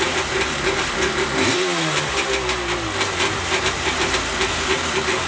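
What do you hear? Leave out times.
Yamaha Superjet stand-up jet ski's twin-cylinder two-stroke engine catching and running on a stand out of the water.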